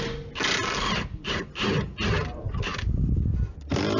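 A cordless impact wrench and a hand ratchet undoing the rear strut's mounting bolts, in a series of short rasping bursts with a denser rattle late on. This is the factory rear strut being unbolted for removal.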